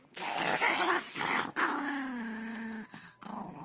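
A chihuahua growling: a harsh, noisy snarl for about a second and a half, then a longer, steadier growl.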